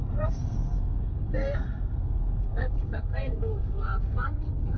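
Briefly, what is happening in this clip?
Car driving on a rough dirt road, heard from inside the cabin: a steady low rumble of engine and tyres on the unpaved surface.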